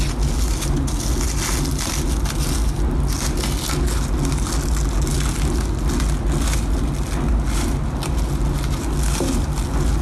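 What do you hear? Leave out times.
Plastic cling film crinkling and crackling as it is peeled off logs of chilled cookie dough, in many small irregular crackles, over a steady low hum.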